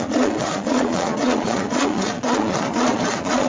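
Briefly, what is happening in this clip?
Hardware-store crosscut hand saw cutting across a board. A few light strokes start the kerf.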